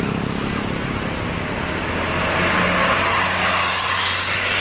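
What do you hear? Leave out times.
Tour coaches and motorcycles passing on a road: a steady low engine rumble over traffic noise.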